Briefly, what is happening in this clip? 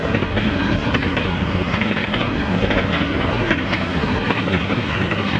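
Canadian Pacific intermodal freight train's double-stack container cars rolling across a steel girder bridge, wheels running over the rails.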